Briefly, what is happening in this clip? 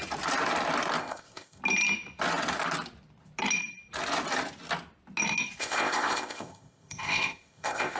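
Ice cubes rattling and clinking in a plastic freezer basket, in about eight separate bursts, some with a brief ringing clink.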